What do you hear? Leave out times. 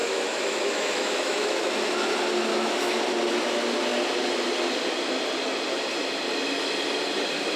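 JR West 115-series four-car electric train running past along the platform.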